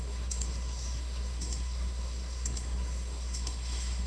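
Computer mouse clicking in close pairs, about once a second, as anchor points are placed, over a steady low hum.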